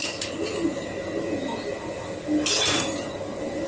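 Cooking oil being poured from a small steel cup into a hot nonstick kadai: a brief, faint pouring sound about two and a half seconds in, over quiet room tone.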